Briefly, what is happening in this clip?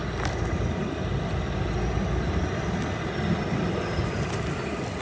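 Scania 124G truck's diesel engine running at low speed as the truck pulls slowly up and stops.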